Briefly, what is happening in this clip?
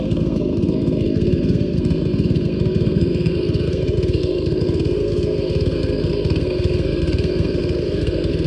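Ported Stihl 066 chainsaw running steadily at high revs.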